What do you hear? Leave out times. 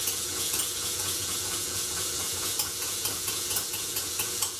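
Homemade Scotch yoke flywheel engine being turned over on a belt by an electric motor with its ignition on, not yet running on its own. It gives a steady hum and hiss with scattered light clicks. Its first trial run still has timing, choke and possibly compression issues to work out.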